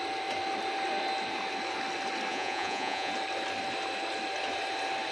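PS wall panel extrusion line running: a steady rushing hiss of machinery and water with a constant high whine through it.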